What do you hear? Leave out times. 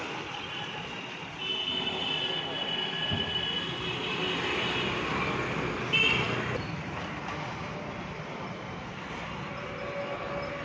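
Busy street traffic with vehicle horns honking.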